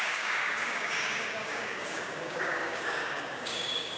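Table tennis ball clicking sharply off the bats and table a few times as a serve is played and returned, over a background of voices.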